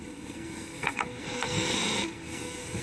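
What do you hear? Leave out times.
Keys with Gateron Brown switches on a Glorious GMMK mechanical keyboard being pressed.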